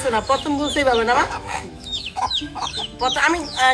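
Chickens clucking over and over, mixed with women's voices.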